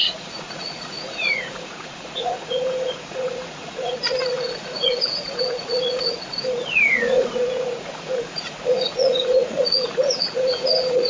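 Birdsong: high, thin calls and trills with a couple of falling whistles, over a low note repeated many times in a row.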